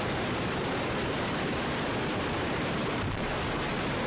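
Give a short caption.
Massed machine-gun fire, many guns firing at once in one continuous fusillade with no gaps between shots.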